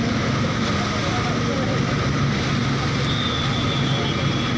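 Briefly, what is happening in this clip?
Floodwater rushing and churning through a street in a steady roar, with traffic noise, vehicle horns sounding now and then, and people's voices calling over it.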